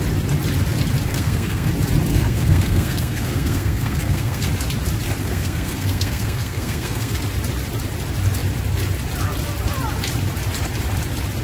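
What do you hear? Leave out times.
Steady rain falling on wet pavement, grass and parked cars, a dense patter of drops.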